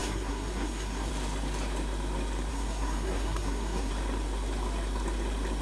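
Tomato-based pork stew simmering under a glass lid in a pan on a tabletop burner: a steady, even hiss of simmering.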